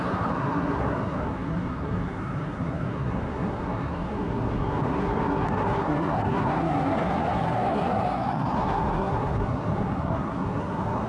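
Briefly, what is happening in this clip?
Jet engines of an EVA Air twin-engine widebody at takeoff thrust, heard from behind as it rolls down the runway.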